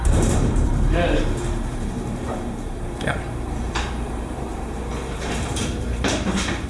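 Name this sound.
elevator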